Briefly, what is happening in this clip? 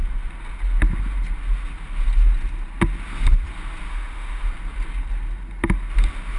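Mountain bike rolling fast down a dirt trail, heard from a camera on the rider: wind buffeting the microphone as a steady rumble, tyre and drivetrain noise, and a handful of sharp clacks as the bike hits bumps.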